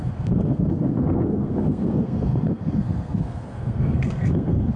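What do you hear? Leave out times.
Gusty wind buffeting the microphone outdoors.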